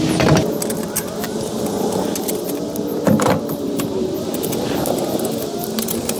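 Steel lug nuts clinking and rattling against the wheel and studs as they are threaded on by hand, with scattered light metallic clicks and two louder knocks, about half a second in and again after about three seconds.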